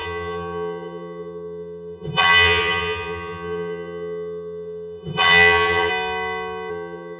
Le Touquet - Paris Plage
église Ste Jeanne d'Arc
Tintement.